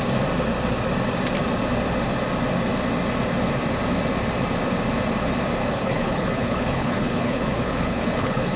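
Steady hum of a stationary car idling, heard from inside the cabin.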